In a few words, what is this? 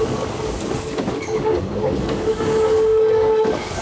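train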